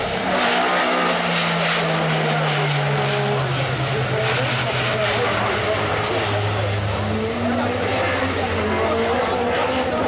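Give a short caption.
Super 1600 rallycross car's engine running, its note falling slowly and steadily in pitch as the car slows, with spectators' voices underneath.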